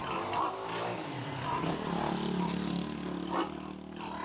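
Pigs crowding a feeding trough, grunting and squealing. A longer, low drawn-out call runs through the middle, between short sharp squeals.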